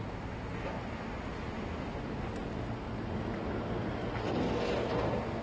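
Strong typhoon wind blowing in a city street, a steady low rumbling rush with a louder gust about four seconds in.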